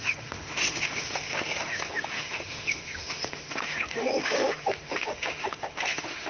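Chicken clucking faintly.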